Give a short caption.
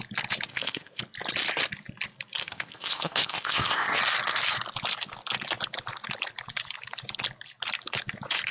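Foil trading-card pack wrappers being torn open and crumpled by hand: a dense, uneven run of sharp crinkles and crackles in clusters.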